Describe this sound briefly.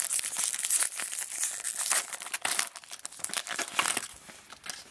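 Foil wrapper of a jumbo pack of baseball cards being torn open and crinkled.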